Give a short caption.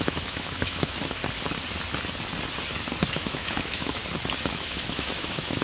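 Steady rain falling on wet pavement and a shallow puddle, with many separate drops tapping through a continuous patter.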